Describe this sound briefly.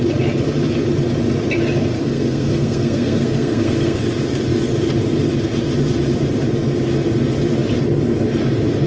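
Watercress sizzling in a hot oiled wok as it is stir-fried down to wilting, with a metal spatula tossing it and now and then clicking against the pan. A steady low hum runs underneath.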